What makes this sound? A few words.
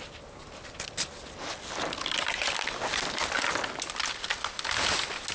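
tarp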